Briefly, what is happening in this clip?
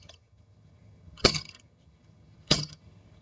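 Square-plate hand tamper pounding bare soil: four heavy thuds at an even pace.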